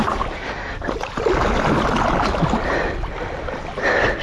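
Water sloshing and splashing against the hull of a stand-up paddleboard as it moves across the water, pulled along by a hooked fish.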